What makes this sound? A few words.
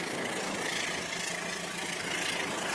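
train horn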